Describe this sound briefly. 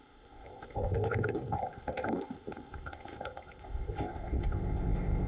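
Underwater river sound as heard by a camera in its housing.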